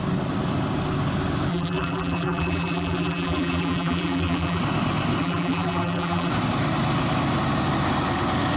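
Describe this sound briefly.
Freight train of covered hopper cars rolling past.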